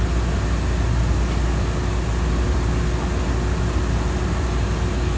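Steady interior noise in a car of a Taiwan Railway EMU3000 electric multiple unit: a low, even rumble with a faint steady hum over it.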